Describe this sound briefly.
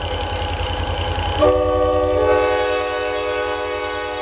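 Vermont Rail GP40-2 diesel locomotive #307 blowing its multi-note air horn on the approach to a road crossing.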